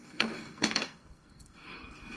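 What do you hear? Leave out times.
Metal hand tools being handled on a small engine during a valve-clearance check: several sharp clinks and clicks with soft scraping and rubbing between them.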